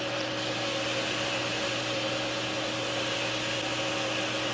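A small electric motor running steadily: an even rushing whir of moving air with a low hum underneath.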